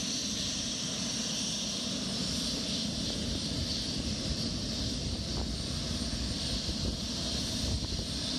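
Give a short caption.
Convair 580's Allison turboprop engines running steadily on the ground, a constant high turbine whine over a low rumble.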